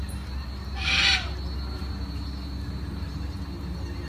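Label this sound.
bird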